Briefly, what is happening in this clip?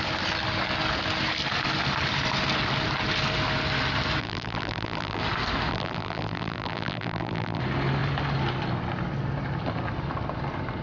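A Ford F150's 4.6-litre V8 running at a steady idle, with a loud crackling hiss over it.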